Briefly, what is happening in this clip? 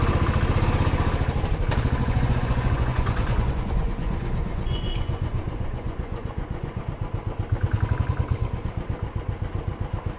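Motorcycle engine running at low speed with an even, rapid exhaust pulse.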